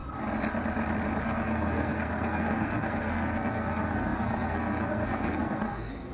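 Small electric motor aboard a model boat running steadily at one speed, switched on just after the start and cut off sharply near the end.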